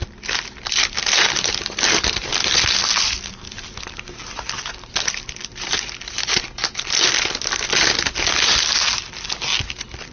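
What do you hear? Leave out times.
Foil trading-card pack wrappers crinkling in irregular bursts as they are handled and torn open by hand.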